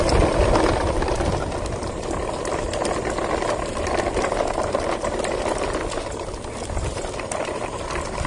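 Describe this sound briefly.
A toy truck and its train of plastic trailers rolling over rough concrete.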